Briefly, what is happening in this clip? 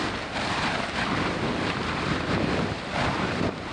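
Hilleberg Nallo tunnel tent's nylon fabric rustling and crinkling as it is pulled from its stuff sack and shaken out.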